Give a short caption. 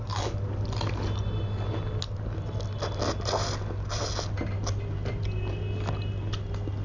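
Close-up eating sounds of people eating fish, prawns and rice by hand: irregular chewing, crunching and wet smacks, with fingers working food on steel plates. A steady low hum runs underneath.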